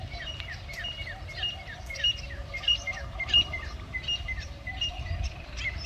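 A small bird calling over and over: short, high notes that each slide downward, about three a second. A low rumble runs underneath.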